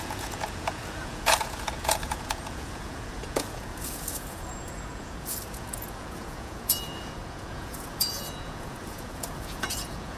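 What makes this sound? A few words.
utensils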